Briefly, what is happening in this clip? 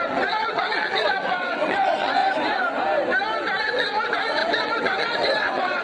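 Crowd chatter: many people talking at once close around the microphone, a dense, steady babble of overlapping voices.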